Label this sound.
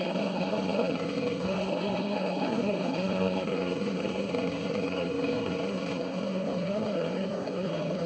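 cooling fan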